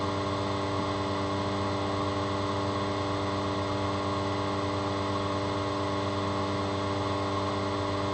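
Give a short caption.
Steady electrical hum made of several low tones, with a thin high whine above it, unchanging throughout: the recording's own background noise, with no speech.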